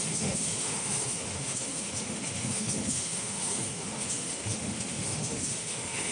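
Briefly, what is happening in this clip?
Automatic facial tissue bundling machine and its conveyor running: a steady high hiss with frequent light, irregular clicks and knocks from the mechanism.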